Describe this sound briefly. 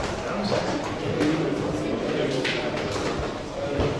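Indistinct voices murmuring in a large hall, with scattered sharp slaps and thuds as forearms strike forearms in a Wing Chun chi sao exchange.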